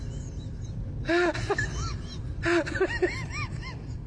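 A person's voice in short bursts: quick cries that rise and fall in pitch, loudest about one and a half seconds in and again near three seconds, over a steady low rumble.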